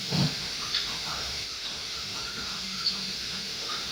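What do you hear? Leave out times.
Water running steadily, a hiss with small splashy ticks.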